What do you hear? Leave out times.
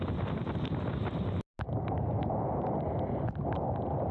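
Wind buffeting the camera microphone while riding a mountain bike, with clicks and rattles from the bike.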